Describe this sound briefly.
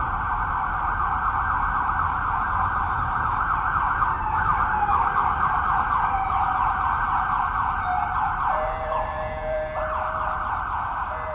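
Emergency vehicle siren over a low city rumble. It opens with a falling wail.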